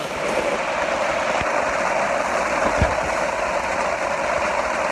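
Steady rain on tent fabric, heard from inside the tent as an even hiss, with a couple of faint knocks midway.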